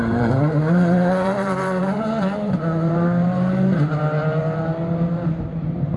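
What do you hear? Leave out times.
Racing cars' engines lapping a circuit, the note repeatedly falling and rising as the cars brake, shift and accelerate through corners.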